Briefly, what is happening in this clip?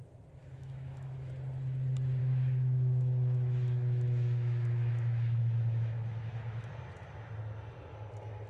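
ATR 72 twin-turboprop airliner at take-off power, its propellers making a low steady drone.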